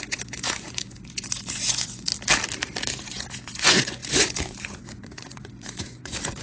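Plastic Magic: The Gathering booster pack wrapper being torn open and crinkled: a quick run of crackles, loudest in the middle, stopping shortly before the end.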